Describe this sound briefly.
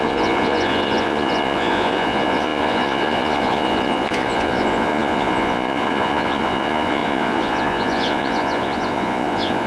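Wheels of a passenger train's cars rolling on the rails, a steady noise slowly fading as the train pulls away.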